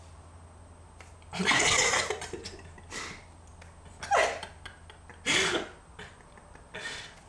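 A person's stifled, breathy laughter in five short bursts, the loudest about one and a half seconds in.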